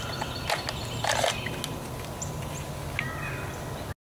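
A pistol drawn left-handed from a Safariland level three retention duty holster: several short sharp clicks and knocks of the holster's hood and locking mechanism releasing and the gun coming free. The loudest click comes about three-quarters of a second in, with a pair about half a second later and a last click near the three-second mark.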